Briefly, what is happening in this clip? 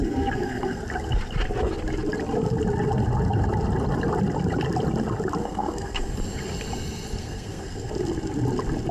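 Underwater sound of a scuba diver breathing through a regulator.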